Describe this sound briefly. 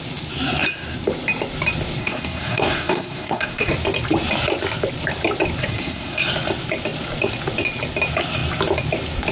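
Metal teaspoon stirring tea in a ceramic mug, clinking against the sides over and over.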